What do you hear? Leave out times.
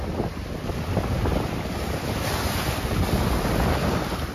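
Small sea waves breaking and washing up a sandy shore.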